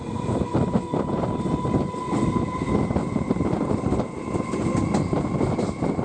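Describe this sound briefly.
Electric multiple-unit local train heard from its open doorway as it gathers speed: the traction motors whine in several tones that climb slowly and steadily in pitch. Under the whine, the wheels rattle and clack over the rails.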